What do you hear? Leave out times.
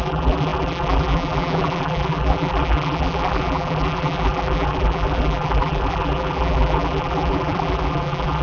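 Steady low outdoor rumble, like distant traffic, heard through the whole stretch.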